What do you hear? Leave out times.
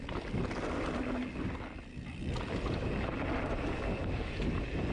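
Wind rushing over the camera microphone and tyres rumbling on a dirt trail as a full-suspension mountain bike rides downhill, with knocks and rattles from the bike over bumps.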